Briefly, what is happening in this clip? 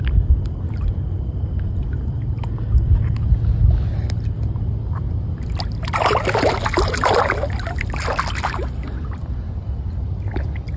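Water lapping and trickling around a largemouth bass held in shallow water for release.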